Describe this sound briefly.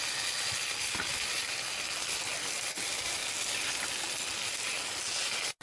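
Sauce-coated whole frogs sizzling and crackling as they fry on a hot stone, with an odd louder pop.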